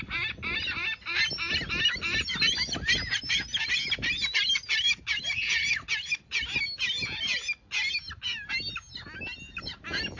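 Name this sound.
gull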